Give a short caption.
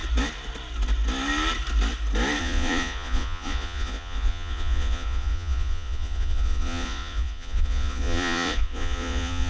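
KTM dirt bike engine revving up and down repeatedly as the throttle is worked through tight trail riding, with rattling from the bike and a low wind rumble on the microphone.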